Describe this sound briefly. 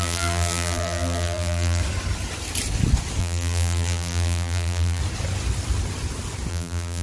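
Wind buffeting the microphone as a steady low rumble, with a few brief rustling noises.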